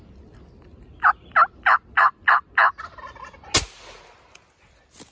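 Six evenly spaced turkey yelps, about three a second, then a single sharp crack just under four seconds in.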